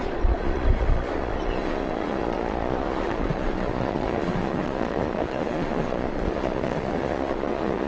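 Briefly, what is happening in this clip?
Loaded freight cars of a long mixed train (tank cars, covered hoppers, gondolas) rolling past at about 34 mph. Steel wheels run steadily on the rails, with a few faint, brief high squeaks.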